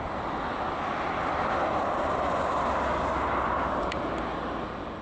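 Airbus A350-900 with Rolls-Royce Trent XWB turbofans running at high power as it rolls along the runway: a steady rushing jet noise that swells and then eases slightly.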